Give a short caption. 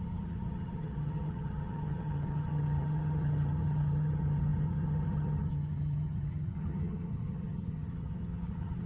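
Semi truck's diesel engine heard from the cab, pulling up through the gears. A high turbo whistle rises with each gear and drops sharply at each of about three shifts, and the engine note changes pitch with them.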